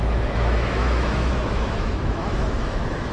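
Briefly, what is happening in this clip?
Road traffic on a busy city street: vehicles passing with a low engine rumble and tyre noise.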